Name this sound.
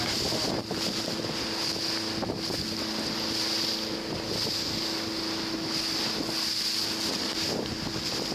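boat motor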